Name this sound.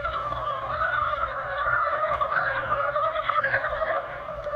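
frog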